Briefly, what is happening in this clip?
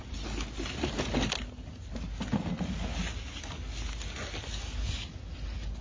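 Irregular rustling and crackling of strawberry plants and plastic clamshells being handled while strawberries are picked and packed.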